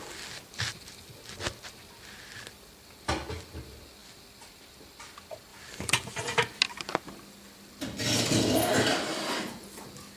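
Handling noise: scattered clicks and knocks, then a rustling hiss lasting about a second and a half near the end.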